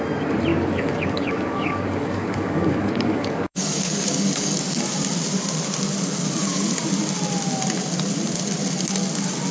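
Balmain bugs (slipper lobsters) sizzling on a barbecue grill: a steady hiss with scattered crackles and pops, one sharper pop near the end.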